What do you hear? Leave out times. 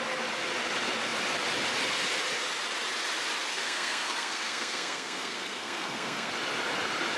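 Fast, heavy container train passing close by on an electrified main line.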